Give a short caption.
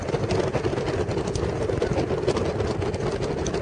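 Steady engine and road noise of a moving road vehicle, heard from on board, with a strong low drone that holds level throughout.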